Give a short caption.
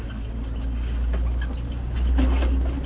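City street ambience.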